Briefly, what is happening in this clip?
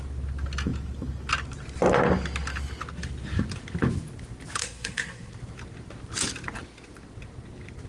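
Scattered clicks, snips and light metallic clinks of hand tools on electrical work: cutters snipping and stripping 14 AWG wire, and a screwdriver turning the terminal screws of a three-way switch.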